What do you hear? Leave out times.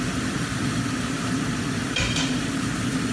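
Mackerel sizzling steadily as it fries in a lidded wok, over the constant hum of a kitchen range-hood fan.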